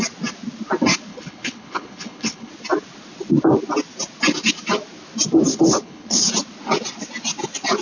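Stick of charcoal scratching on drawing paper in faint, irregular short strokes, a few of them longer, as small adjustments are worked into a portrait.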